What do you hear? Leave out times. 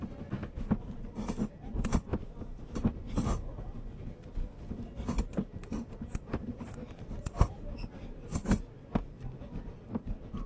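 Gloved hands rolling and handling ropes of warm melon hard candy on a silicone-mat table: steady rubbing, with scattered sharp taps and clicks.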